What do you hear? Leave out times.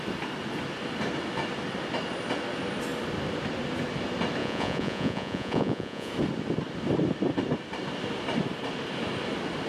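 Class 390 Pendolino electric train moving slowly through the station, a steady rolling hum with clickety-clack from the wheels.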